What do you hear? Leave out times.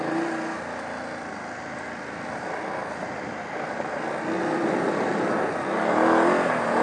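BMW F 850 GS Adventure's parallel-twin engine running off-road over a steady rush of wind and ground noise. Its revs rise briefly a couple of times.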